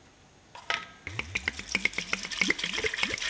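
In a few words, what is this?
cooking pot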